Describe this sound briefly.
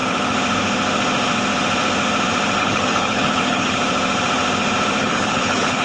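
Steady, unbroken drone of spray-booth machinery, a fan-like hum with several fixed tones over a rushing hiss, with the compressed air of a spray gun in use.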